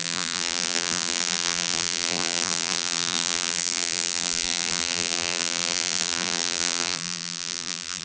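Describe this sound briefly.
Food frying in a pan over a fire.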